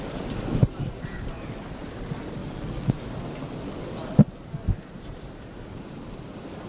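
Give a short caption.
Steady hiss of rain, broken by a few sharp, low thumps.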